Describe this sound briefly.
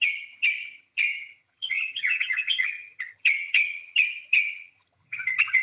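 Yellow-vented bulbul (trucuk) singing.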